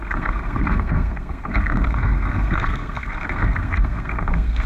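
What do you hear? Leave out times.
River water rushing and splashing against the bow of a kayak as it runs a small rapid, heard close up from the bow.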